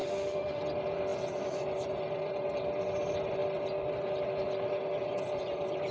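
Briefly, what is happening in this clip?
Steady hum of a motor-driven potter's wheel spinning at constant speed.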